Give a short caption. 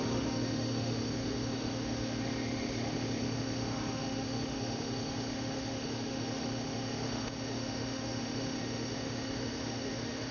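1994 Mazak VTC-16A vertical machining center milling a part, its spindle and cutter running under coolant.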